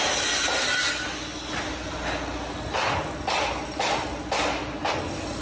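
Hammer blows, about two a second, six in a row starting about halfway in, inside a road tunnel under construction. A steady machine hum runs underneath.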